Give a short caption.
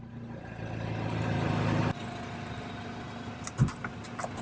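A car's engine running at low speed as its tyre creeps forward.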